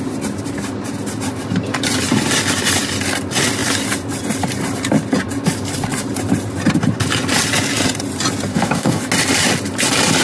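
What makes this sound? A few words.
wood shavings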